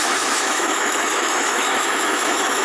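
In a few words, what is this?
sewing machine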